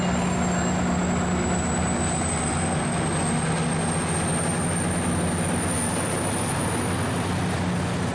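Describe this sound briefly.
MARC commuter train's diesel locomotive running with a steady low engine hum.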